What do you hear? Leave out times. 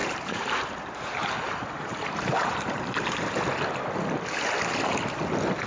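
Rhine river water lapping and splashing irregularly, with many small splashes over a steady wash of moving water.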